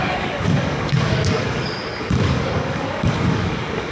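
Basketballs bouncing on a hardwood gym floor: irregular, unevenly spaced thuds that echo in the hall.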